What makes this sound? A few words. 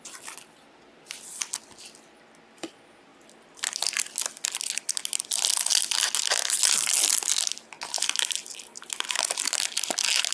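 card pack wrapper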